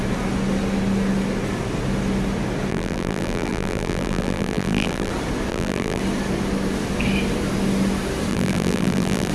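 Steady machinery hum from a passenger train beside the platform, holding one low tone, with no wheel clatter. A few faint short high chirps sound over it.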